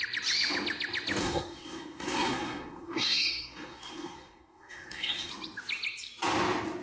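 Caged canaries chirping, a few short trilled calls in three spells, high and rapid. A short loud noise near the end.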